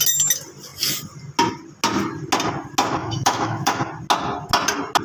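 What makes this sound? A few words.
hammer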